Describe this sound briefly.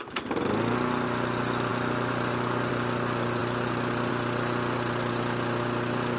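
A petrol walk-behind lawn mower's engine is pull-started from cold.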